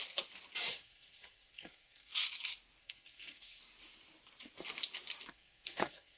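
Plastic snack packets rustling and clicking as they are handled and sorted in a cardboard box: scattered short rustles and light knocks, with a brief louder crinkle about two seconds in.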